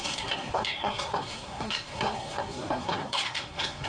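Restaurant kitchen clatter: metal utensils clinking and knocking against pans and dishes, several sharp strikes a second, some ringing briefly, over a steady low hum.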